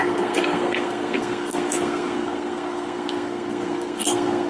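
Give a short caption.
Close-miked eating of jajangmyeon noodles and dumplings: short mouth smacks and clicks.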